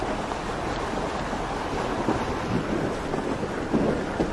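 Steady rushing noise of a 4x4 SUV driving through a shallow, rocky river: water splashing and churning under the tyres, with a few faint knocks of stones around the middle.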